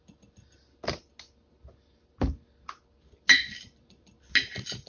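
Small knife peeling a cucumber over a plate: a few sharp knocks and clicks of the blade and cucumber against the plate, then short scraping sounds of peel being cut away about three and a half and four and a half seconds in.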